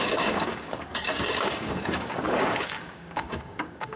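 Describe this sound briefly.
Pick digging into loose stony rubble: several grating strikes and scrapes of the blade through rock and gravel.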